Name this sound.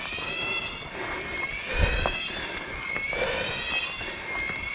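animal call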